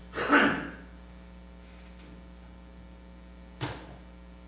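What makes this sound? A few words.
cough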